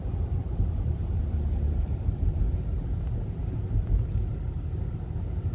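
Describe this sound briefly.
Steady low rumble of a car being driven, heard from inside the cabin: engine and tyre noise on a snowy street.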